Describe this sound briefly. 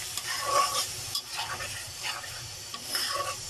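A metal spatula stirring and scraping through mola fish curry in a pan, with several sharp scrapes and clicks against the pan, over the sizzle of the thick spiced gravy as the fish is fried down in its masala.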